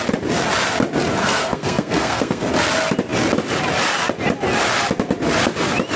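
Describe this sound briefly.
A batteria alla bolognese firework display: firecrackers bang in a rapid, unbroken rattle.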